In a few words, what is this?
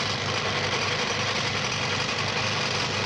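construction machinery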